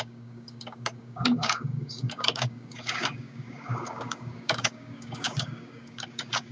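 Typing on a computer keyboard: quick, irregular keystrokes and clicks in short runs, over a faint steady hum.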